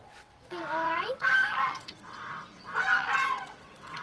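Loud animal calls repeated in short bursts of about half a second, with a bending pitch, starting about half a second in and coming roughly every second.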